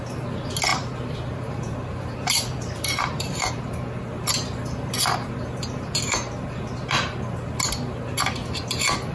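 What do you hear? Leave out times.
Multimeter test-probe tips tapping and scraping on the finned anodized aluminum heat sink of an LED aquarium light.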